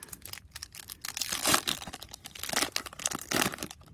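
Foil wrapper of a Topps F1 trading-card pack being torn open and crinkled by hand: a string of irregular crackling rips, loudest about halfway through and again near the end.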